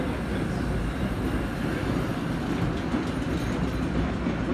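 A vintage 1930s R1-9 subway train running past a station platform: the steady low rumble of its cars' wheels on the rails.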